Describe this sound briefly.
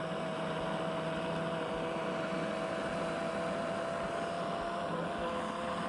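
Electric food processor motor running steadily, blending ingredients.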